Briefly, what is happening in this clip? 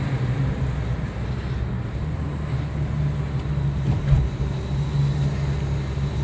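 A car's engine and road noise heard from inside the cabin, a steady low drone.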